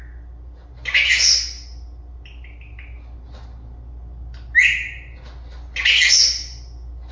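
Senegal parrot calling: three loud, harsh calls about a second and a half, four and a half and six seconds in, with a few soft short chirps between the first two.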